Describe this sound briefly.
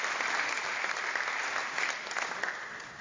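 Audience applauding in a large hall.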